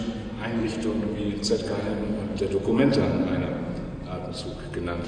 osnabrück, kunsthalle dominikanerkirche, emaf vern - osnabrück, kunsthalle dominikanerkirche, rede
ausschnitt aus eröffnungsrede zum emaf festival 2008
project: social ambiences/ listen to the people - in & outdoor nearfield recordings
kunsthalle dominikanerkirche, hasemauer